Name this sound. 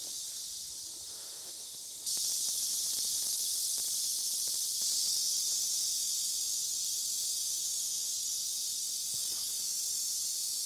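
insects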